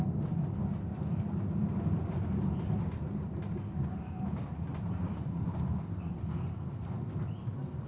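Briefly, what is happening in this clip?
Amsterdam GVB tram running on its rails, heard from inside the car. Its electric drive whines upward in pitch as it pulls away.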